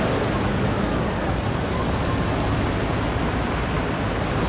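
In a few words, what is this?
sea waves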